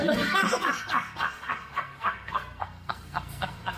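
Two men laughing together. The laughter starts full and then goes on as a run of short, repeated bursts.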